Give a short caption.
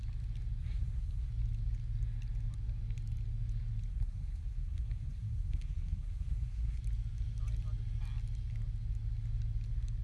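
A steady low rumble of wind on the microphone throughout. Above it is a faint, thin, steady whine from a small electric RC helicopter flying at a distance.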